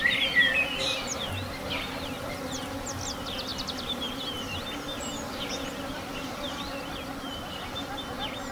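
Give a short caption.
Honeybees buzzing steadily around an open hive, a continuous low hum.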